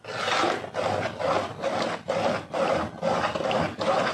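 A spoon stirring thick haleem in a metal pot, scraping and squelching through the dense lentil-and-meat mash in a steady rhythm of about two to three strokes a second, working it together so it does not stick to the bottom.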